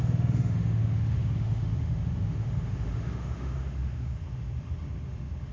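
Steady low rumble of passing road traffic, swelling about half a second in and slowly easing off.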